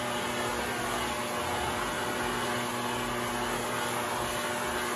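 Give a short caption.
Leaf blower running steadily at an even pitch, blowing acorns and leaves off the ground.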